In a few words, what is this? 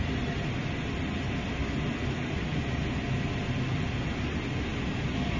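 turbine generator cart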